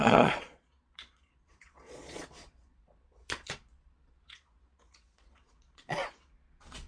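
A loud slurp of broth drunk straight from a bowl, followed by quieter eating sounds and a few light clicks of chopsticks and dishes.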